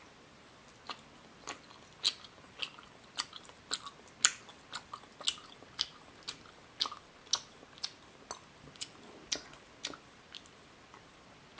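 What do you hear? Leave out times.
Chewing of large gummy worm jelly candies.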